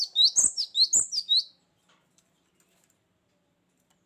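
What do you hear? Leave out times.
Caged cinereous tit singing.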